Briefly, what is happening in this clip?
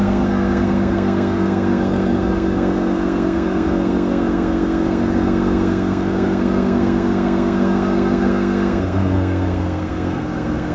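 Kymco Quannon 125 motorcycle engine running while riding along, heard with a low rumble underneath.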